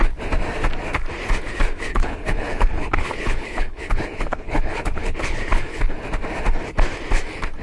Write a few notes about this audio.
Rhianwen is carrying the recorder in one hand and in the other a length of plastic tube with one Beyer lavalier on the end just above her feet. The other lavalier is taped under the peak of her cap. She ran over 7k to produce this recording. Recorded on a Sound devices Mix Pre 3.